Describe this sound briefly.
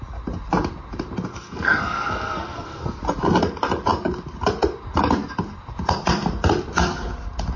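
Hands handling a small plastic thermostat module and its white electrical cable.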